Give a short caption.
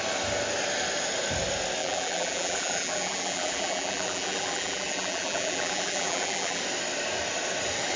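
Hair dryer running steadily: an even rush of blown air and motor, its tone drifting slowly.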